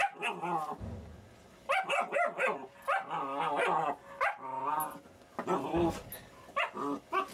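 German Shepherd puppy play-barking over and over: runs of short, sharp, high yaps with longer wavering calls between them.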